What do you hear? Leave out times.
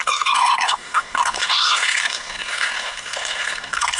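Coloured pencils scribbling hard and fast on paper: a run of scratchy strokes with short squeaks that bend in pitch, coming in clusters several times.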